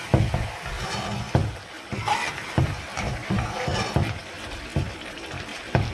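A spoon stirring chicken pieces in a thick masala in a frying pan, knocking and scraping against the pan every half second or so, with sizzling underneath. Cuts off suddenly near the end.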